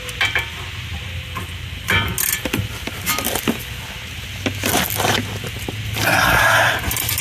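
Metal hand tools, a ratchet with socket and extension, clinking and tapping against a car's front brake caliper as they are fitted onto the caliper bolts, in scattered light clicks and knocks. A louder scraping rustle comes near the end.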